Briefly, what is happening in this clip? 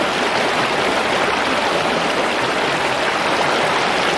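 Shallow mountain stream rushing over rocks and small cascades.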